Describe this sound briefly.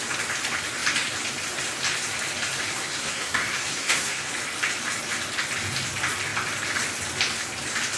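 Steady rain falling, with many separate drops ticking on surfaces.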